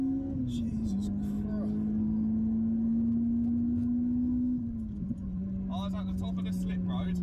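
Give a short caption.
Toyota Corolla T Sport's 1.8-litre VVTL-i four-cylinder engine heard from inside the cabin, accelerating through the gears.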